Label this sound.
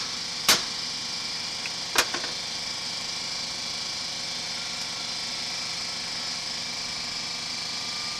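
chop saw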